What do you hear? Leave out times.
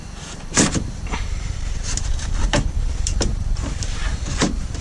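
A cargo ratchet strap being handled: the webbing is pulled and dragged, with irregular clicks and knocks of its metal hook and ratchet over a low rumble.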